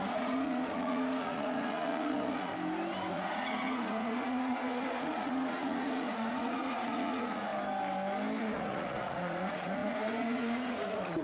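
Ford Escort Mk2 rally car spinning donuts: its engine held at high revs, the pitch wavering up and down as the car rotates, over continuous tyre squeal and skidding. Near the end the sound cuts to another rally car's engine.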